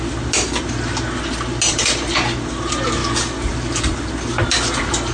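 Metal spoon stirring in a pot of boiling pasta, knocking against the pot's side in a few scattered clinks over a steady low hum.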